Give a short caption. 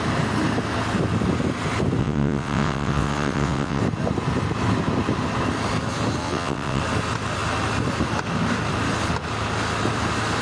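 A fire truck engine running steadily to drive its water pump: a constant low hum with a dense rush of noise over it.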